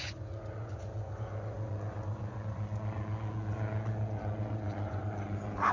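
Aircraft flying over: a steady low drone with a pulsing beat that grows gradually louder.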